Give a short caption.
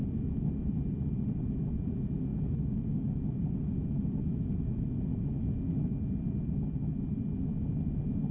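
Steady cabin noise inside an Airbus A340-600 in flight: a deep, even rumble from the airflow and its four Rolls-Royce Trent 500 engines.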